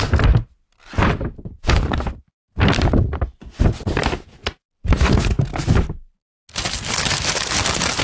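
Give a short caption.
A paper bag being handled.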